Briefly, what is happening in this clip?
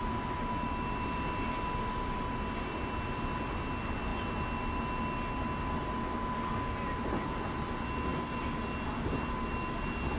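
Tobu 9050 series electric train with Toyo GTO-VVVF drive running at a steady speed: a continuous rumble of wheels on rail with a steady high tone over it.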